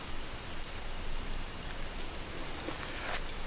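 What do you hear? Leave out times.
A steady high insect chorus, typical of crickets, with scattered soft rustles and taps from a rope being handled and pulled.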